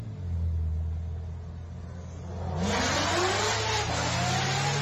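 A low steady engine drone inside a following car. About three seconds in, a Chevrolet Corvette's V8 opens up at full throttle: a loud rush with the engine note rising in two sweeps.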